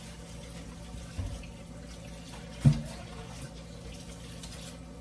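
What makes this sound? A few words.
water tap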